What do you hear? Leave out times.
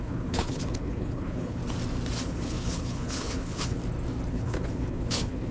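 Thin plastic carry-out bag and foil rustling and crinkling in quick, irregular bursts as a takeout order is bagged, over a steady low hum.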